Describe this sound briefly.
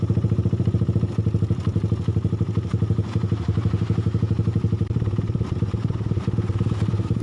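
Suzuki Satria FU's single-cylinder four-stroke engine running steadily while its bolt-type replacement cam chain tensioner is adjusted by hand. The adjustment is meant to cure a rough clattering ('klotok-klotok') around the cylinder head, caused by the broken original cam chain tensioner.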